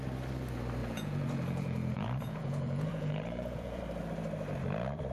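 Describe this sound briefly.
Off-road competition 4x4's engine revving up and down again and again as it crawls over rocks on a steep climb.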